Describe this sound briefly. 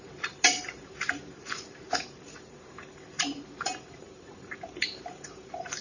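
Close-up eating sounds: wet smacks and clicks of chewing, along with fingers squishing rice mixed with fish curry on a metal plate. They come in irregular clusters over a faint steady hum.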